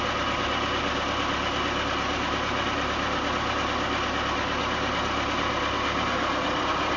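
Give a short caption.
Massey Ferguson MF3070 tractor's diesel engine running steadily while it pulls a loaded boat trailer up a slipway.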